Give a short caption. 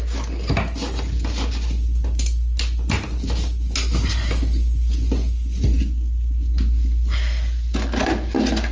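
Metal tools clinking and scraping as a compression-valve puller is worked on a toilet's compression shut-off valve on a copper supply pipe.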